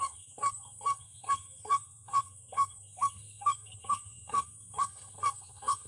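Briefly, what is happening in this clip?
White-breasted waterhen (ruak-ruak) calling.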